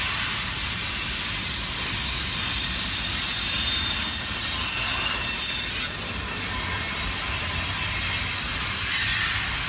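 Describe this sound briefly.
Double-stack intermodal well cars of a slow-moving CSX freight train rolling past: a steady rumble of wheels on rail, with high-pitched wheel squeal coming and going.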